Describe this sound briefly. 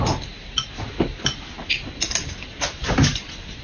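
Eating at the table: scattered light clicks and taps of chopsticks against plates and a bowl.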